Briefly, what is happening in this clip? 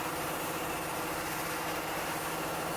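Steady mechanical hum with several steady tones over a wash of noise, unchanging throughout.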